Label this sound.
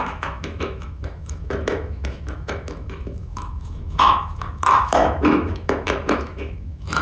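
chalk eating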